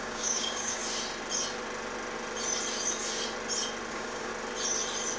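Osprey calls: short, high-pitched chirping phrases, each a few quick notes, repeating about every two seconds over a steady low hum.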